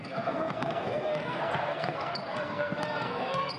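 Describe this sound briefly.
A basketball being dribbled on a hardwood gym floor, amid continuous chatter and shouts from children and spectators, echoing in a large hall.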